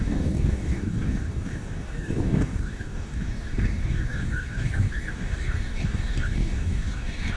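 Wind buffeting the microphone, a loud low rumble throughout, with a faint wavering high whine running beneath it for most of the time.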